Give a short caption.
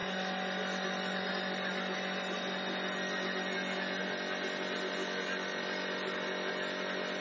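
4-axis CNC wood lathe running while its cutters shape a turning wooden spindle: a steady machine hum with several held tones over a haze of cutting noise.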